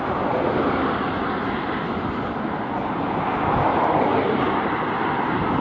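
Strong wind blowing on the microphone as a loud, steady rushing noise, mixed with cars passing on the road alongside; the noise swells slightly about four seconds in.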